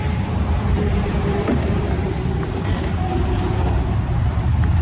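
Diesel semi truck's engine idling, a steady low hum that gets a little louder near the end.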